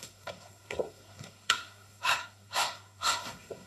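A woman's breathy, voiceless phonics sound "h" repeated in short puffs, about half a second apart.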